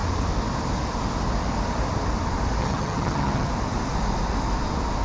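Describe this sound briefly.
Steady city traffic noise with wind rushing over the microphone of a moving bicycle's action camera, an even, unbroken rumble with no distinct events.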